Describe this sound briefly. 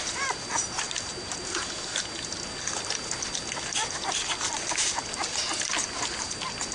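Sixteen-day-old Cardigan Welsh Corgi puppies lapping and smacking at food in a shared round feeding bowl, many small wet clicks with a few sharper ones, and faint puppy squeaks. A faint steady high whine runs underneath.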